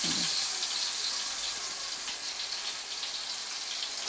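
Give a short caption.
Gar fish frying in hot oil.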